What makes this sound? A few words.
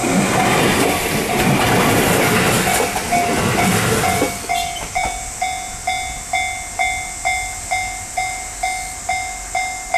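level crossing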